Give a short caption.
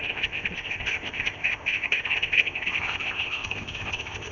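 A dense chorus of frogs calling steadily after heavy monsoon rain, with a low rushing noise underneath from the floodwater flowing across the road.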